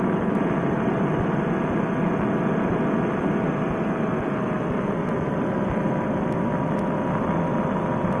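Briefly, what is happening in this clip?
Paramotor's two-stroke engine and propeller running steadily in flight, with a few steady tones in the drone.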